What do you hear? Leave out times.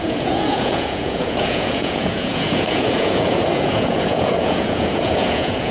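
Ice hockey rink ambience during play: a steady noisy wash with scattered sharp clacks of sticks and pucks on the ice.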